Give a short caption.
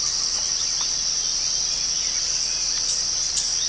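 Steady high-pitched insect chorus.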